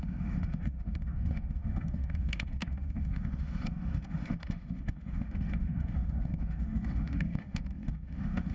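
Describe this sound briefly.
Wind rushing over the mic of a helmet- or bar-mounted camera on a mountain bike riding fast down dirt singletrack, with knobby tyres rolling on the trail and scattered clicks and knocks as the bike goes over bumps.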